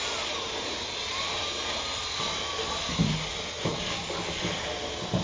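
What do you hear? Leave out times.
Milwaukee brushless cordless drill spinning a drill brush that scrubs a plastic truck bed rail cap. The motor whine wavers in pitch as the trigger speed changes.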